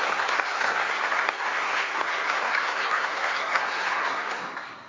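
Audience applauding, a dense even clapping that fades away near the end.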